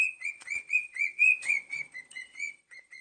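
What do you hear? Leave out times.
Cockatiel whistling.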